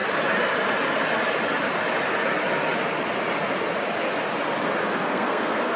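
Tour coach driving slowly past close by: a steady wash of engine and tyre noise. A brief higher-pitched sound comes near the end.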